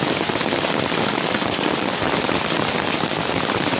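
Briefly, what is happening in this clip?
Heavy rain falling on water, leaves and ground: a steady hiss thick with close drop splashes.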